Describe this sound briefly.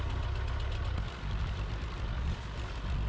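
A heavy engine running under load while a log is dragged on a chain.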